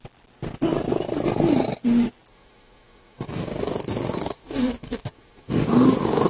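Gray-and-white domestic cat purring close up in three bouts broken by short pauses, a purr that sounds sick.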